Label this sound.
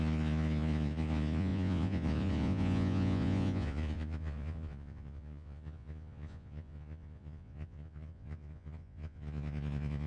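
motorcycle engine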